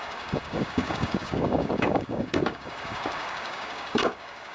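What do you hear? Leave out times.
A piece of wood and a food dish are lifted out of a plastic breeding case of soil: scraping and rustling through the substrate, with several sharp knocks and clatters against the plastic.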